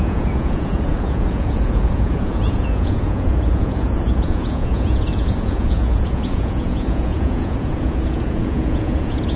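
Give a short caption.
City park ambience: a steady low rumble of distant traffic with small birds chirping throughout.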